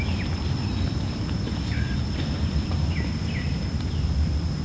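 Outdoor background: a steady low rumble with a few short bird chirps scattered through it and a thin, steady high whine.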